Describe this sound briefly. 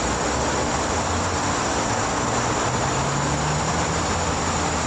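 Crickets calling in a continuous, steady high-pitched trill, over a low wash of background noise.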